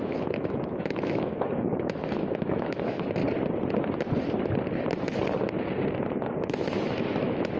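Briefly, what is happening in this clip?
Many fireworks going off at once: a dense, continuous crackle of overlapping pops and bangs with no break.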